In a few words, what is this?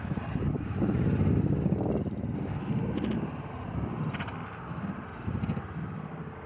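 vehicle engine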